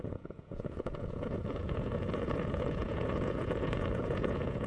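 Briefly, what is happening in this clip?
Ultrasonic mist humidifier bubbling.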